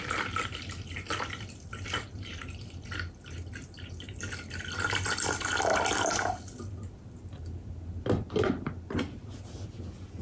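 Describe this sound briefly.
Water poured from a stainless steel kettle into the top-fill tank of a humidifier.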